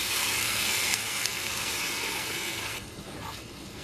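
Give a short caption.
Oster countertop blender running with a slightly rising whine.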